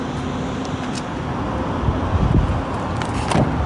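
Wind buffeting the microphone in a low, gusty rumble, then a sharp click about three and a half seconds in as the 2020 Toyota Tundra TRD Pro's rear door latch is pulled open, followed by soft thumps of the door swinging.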